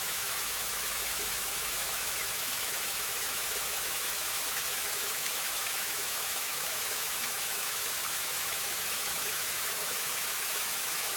Lisbon, Portugal - Luminous Fountain (R side), Lisbon
Luminous Fountain in Alameda, Lisbon.
Zoom H6